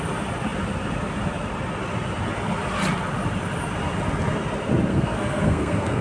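Cabin noise of a vehicle driving on a paved road: a steady low rumble of tyres and engine. Louder low bumps come in near the end.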